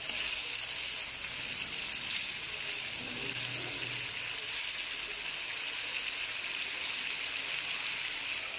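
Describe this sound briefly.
Mutton pieces in thick masala sizzling as they fry in oil in a nonstick wok, stirred with a wooden spatula.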